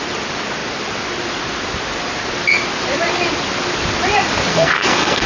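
Steady outdoor rushing hiss with no clear source, with a short faint chirp about two and a half seconds in and faint voices near the end.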